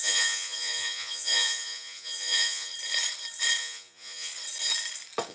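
Small 3D-printed PLA plastic pieces clattering and rattling in a stainless steel saucepan tossed like a wok, the steel ringing. The clatter surges about once a second with each toss.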